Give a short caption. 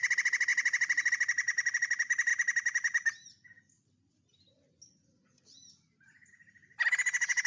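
White-crested laughingthrush giving loud rapid rattling calls in five long bursts.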